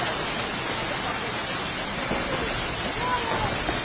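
Steady rushing noise of soil and debris pouring down a steep mine cliff face in a landslide, with faint shouting voices in the middle.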